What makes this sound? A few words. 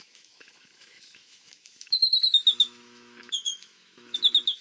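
animal calls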